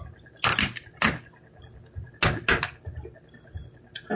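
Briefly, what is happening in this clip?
Wooden chopsticks clicking and tapping against hard-shelled peanut M&M candies on a plate: irregular sharp clicks, a few of them loud.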